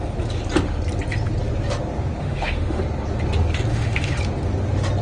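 Cooked dal simmering in an open aluminium pressure cooker: scattered small pops and drips over a low steady hum.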